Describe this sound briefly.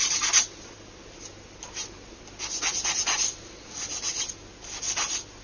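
Emery-board nail file rasping across fingernails: faint, in a few short spells of quick strokes.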